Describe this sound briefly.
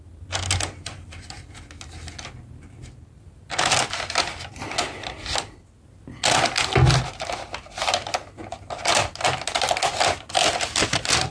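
Hand-cranked metal meat grinder with a spritz cookie attachment being turned.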